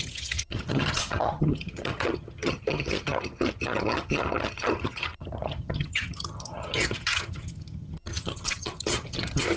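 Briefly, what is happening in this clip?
Close-miked eating of fried chicken smothered in cheese sauce: bites into the crispy coating and chewing, a dense run of crunches and mouth clicks that breaks off abruptly a few times.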